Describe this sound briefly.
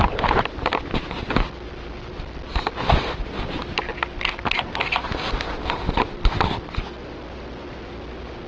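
Handling noise: rustling and scattered sharp clicks and knocks as the camera is moved about, over a steady hiss.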